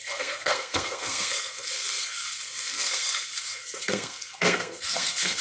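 Kitchen tap running into a sink while a plastic bowl is rinsed and scrubbed under the stream, with a couple of sharp knocks about a second in and again near the end, the later one the loudest.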